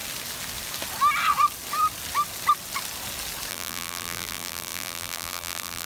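Splash-pad water pouring off a play chute and spout and splattering onto wet pavement, a steady rush. About a second in, a few short high-pitched calls sound over it.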